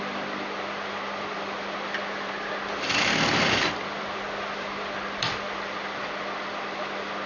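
Sewing machine stitching lace trim onto fabric in one short run of about a second near the middle, which stops abruptly. A steady low hum lies under it, and a single sharp click comes a little after the run.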